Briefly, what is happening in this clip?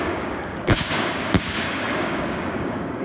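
Aerial firework shells bursting.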